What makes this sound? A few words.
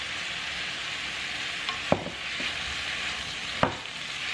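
frying meat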